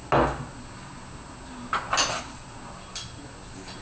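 A single sharp knock about a third of a second in. Around two seconds in comes a short rasp of cloth hockey tape being pulled from its roll and pressed onto a paintball air tank, and a faint click follows near the end.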